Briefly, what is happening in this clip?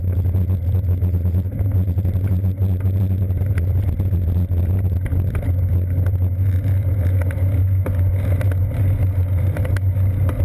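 Loud, steady low rumble of wind buffeting and road vibration picked up by a seat-post-mounted GoPro Hero 2 on a moving bicycle, with cars passing close by.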